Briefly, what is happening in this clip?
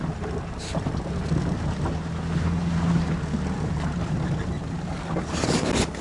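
Military jeep engine running steadily at low speed, heard from inside the cab, with knocks and rattles as the vehicle jolts over a rough track.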